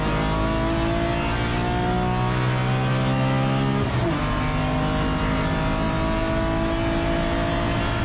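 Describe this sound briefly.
BMW E36 M3 race car's straight-six engine heard from inside the stripped cabin, pulling hard through the gears. Its pitch climbs in each gear and drops sharply at each upshift.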